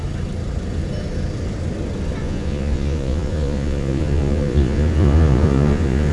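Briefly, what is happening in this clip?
Electric freight train approaching and reaching a level crossing: a steady low rumble that grows louder.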